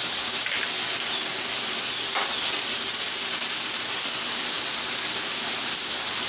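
Steaks, sliced mushrooms and rice sizzling steadily on a hot flat-top griddle, with one sharp tap about two seconds in.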